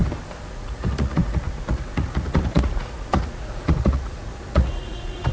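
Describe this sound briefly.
Typing on a computer keyboard.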